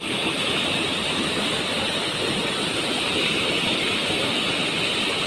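Muddy floodwater rushing over a small rocky waterfall and churning in the pool below: a loud, steady rush of falling water.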